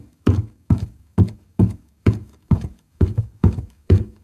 Footsteps Walking On Wooden Floor Fast Pace
Asphalt, Boots, Clothing, Concrete, Fabric, fast-pace, fast-speed, Floor, Foley, Footsteps, Hard-Floor, Hardwood-Floor, Heels, High-Heels, Man, Quiet, Running, Shoes, Sneakers, Staggering, Trainers, Trousers, Walk, Walking, Woman, Wood, Wooden, Wooden-Floor